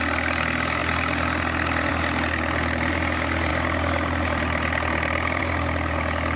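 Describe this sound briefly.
Vintage farm tractor engine running steadily, pulling a plough through the soil.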